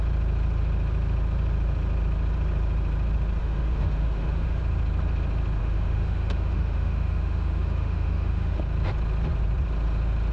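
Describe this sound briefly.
Towboat's engine idling steadily at low speed, an unchanging low drone.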